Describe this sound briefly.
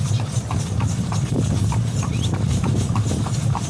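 Horse hooves clip-clopping in a steady rhythm on the road, the sound of a cidomo horse cart, Gili Trawangan's usual taxi.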